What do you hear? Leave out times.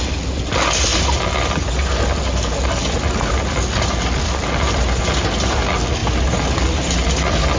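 Wind rumbling on a handheld phone's microphone.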